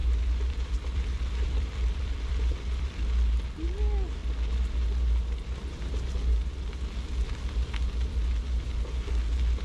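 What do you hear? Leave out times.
Wind buffeting the microphone of a moving camera: a steady, fluctuating low rumble.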